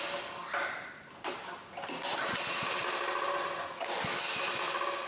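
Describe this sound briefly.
Small Honda petrol engine being pull-started: several hard pulls on the recoil starter crank the engine and the belt-driven car air-conditioning compressor with a rattling clatter. The engine does not catch, and the compressor, with aluminium filings inside it, sounds crunchy.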